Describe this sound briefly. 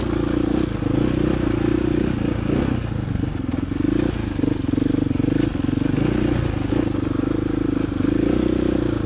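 Dirt bike engine running on a rocky trail, its note rising and falling again and again as the throttle is worked on and off.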